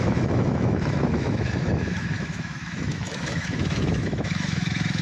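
An engine running steadily with a fast, even throb.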